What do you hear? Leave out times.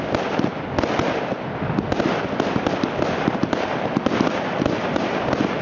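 Professional display fireworks firing in a fast, continuous barrage: aerial shells and low-fired mines launching and bursting, dozens of sharp bangs overlapping with no pause.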